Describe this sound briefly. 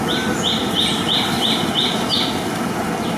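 A bird calling in the background.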